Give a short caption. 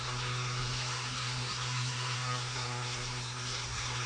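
FW200 RC helicopter's direct-drive electric motor and main rotor in low flight.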